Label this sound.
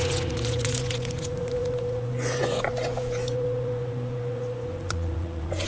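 plastic bag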